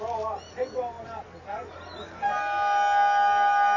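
Ground siren at an Australian football match sounding one loud, steady blast of about two seconds, starting about halfway in, signalling the end of the quarter-time break. Before it, a man's voice is heard addressing the huddle.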